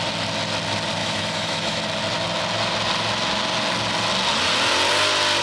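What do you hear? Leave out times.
Supercharged engines of a multi-engine modified pulling tractor running at low revs.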